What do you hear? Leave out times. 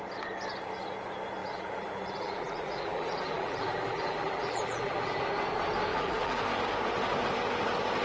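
Diesel locomotive hauling a passenger train as it approaches, its engine running and the sound growing steadily louder as it nears.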